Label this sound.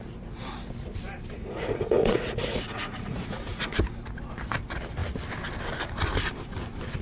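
shrink wrap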